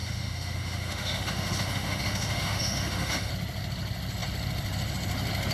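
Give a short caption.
Renault FT light tank driving, its engine running steadily under scattered high squeals and clanks from the steel tracks and running gear.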